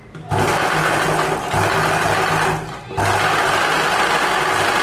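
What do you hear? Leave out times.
Ralson straight-stitch sewing machine running as it sews a seam through blouse fabric.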